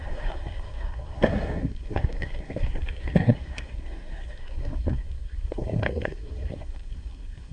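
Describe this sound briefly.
Muffled underwater noise picked up by a GoPro camera in its waterproof housing: a constant low rumble of moving water, with irregular knocks and short gurgling swishes.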